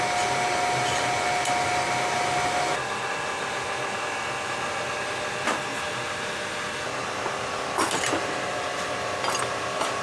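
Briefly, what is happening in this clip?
Blacksmith's workshop sounds: a steady machine hum under scattered clinks of metal tools being handled.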